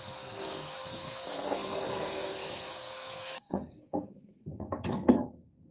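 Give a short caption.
Electric angle grinder with an abrasive cut-off disc cutting through 1/2-inch steel pipe.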